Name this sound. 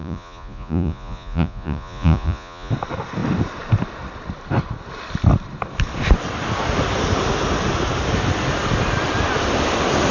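ocean surf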